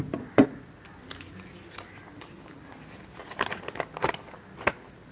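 Two sharp knocks near the start as plastic resin bottles are handled, then a folded paper instruction leaflet being opened out, crinkling in short irregular bursts, most thickly about three and a half seconds in.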